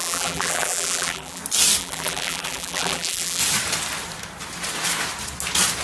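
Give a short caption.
Small fragments of shattered glass rattling and clinking as they are shaken around in a plastic tarp, with the tarp rustling.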